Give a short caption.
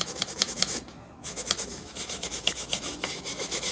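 Toothbrush bristles scrubbing the circuit board of a ZOTAC GeForce GTX 1050 Ti graphics card in rapid back-and-forth strokes, with a few short pauses.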